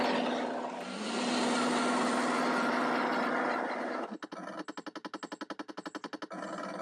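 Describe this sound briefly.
A radio-controlled 1:6 scale M5 Stuart tank's onboard sound unit playing simulated engine noise as it drives, the engine note gliding up each time it pulls away.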